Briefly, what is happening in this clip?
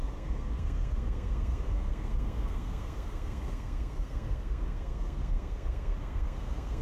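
Strong hurricane wind, gusting at an estimated 40 to 50 mph, buffeting the microphone as a heavy low rumble that rises and falls, with choppy water in the background.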